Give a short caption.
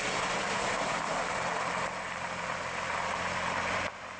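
Vehicle driving on an unpaved forest road, its engine running with a strong low rumble.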